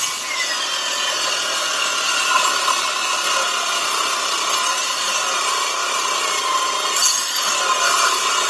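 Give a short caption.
Milwaukee M18 Fuel 2982-20 8-inch metal-cutting circular saw running under load, its carbide blade cutting continuously through 3/8-inch steel plate.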